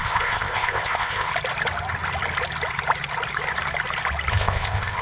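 Light clicks and rubbing as fingers handle the fan and flex cables of an opened laptop, over a steady faint hiss, with a soft low bump near the end.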